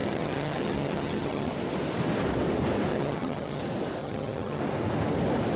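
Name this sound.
ocean surf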